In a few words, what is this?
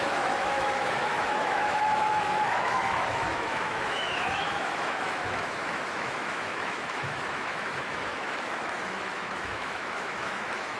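audience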